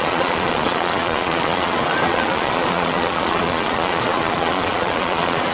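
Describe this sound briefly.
Shallow creek water rushing steadily over a rocky bed in riffles, running high after recent heavy rains.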